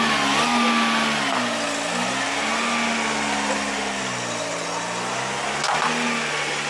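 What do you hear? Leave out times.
Car engine running at low speed and revving up and down as the car manoeuvres out of a yard.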